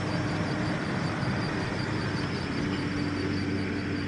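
Military vehicle's engine running steadily: an even low hum with a steady tone over it.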